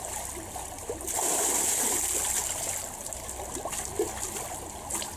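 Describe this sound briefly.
A shallow stream running over stones.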